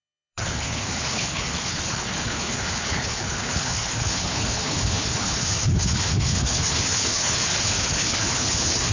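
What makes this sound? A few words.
wind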